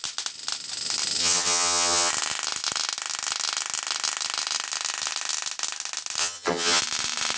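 High-voltage sparks crackling rapidly and continuously from an ignition coil pack output charged through a foil-wrapped CD-spindle capacitor, arcing from a spark-plug probe onto an H4 headlight bulb. The crackle thickens about half a second in and dips briefly near the end.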